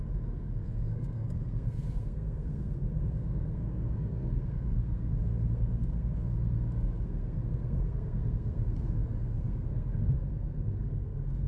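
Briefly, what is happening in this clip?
Car driving at road speed: a steady low rumble of tyres and engine.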